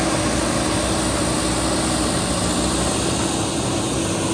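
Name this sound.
backhoe loader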